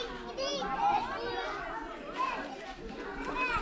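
Young children's voices calling and chattering at play, high-pitched and rising and falling.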